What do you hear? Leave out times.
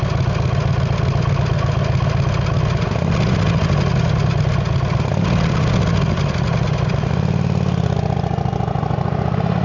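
2007 Harley-Davidson Sportster's air-cooled V-twin running through its chrome exhaust, idling with several short throttle blips.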